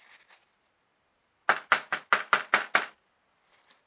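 A card collagraph plate covered in glued sawdust tapped against the tabletop about eight times in quick succession, knocking the loose sawdust off its surface. A brief faint rustle comes just before the taps.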